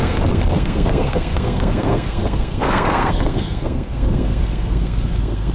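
Riding-along sound of a motorcycle: wind rushing over the rider's camera microphone with engine and road rumble underneath. A short, louder rushing burst comes about three seconds in.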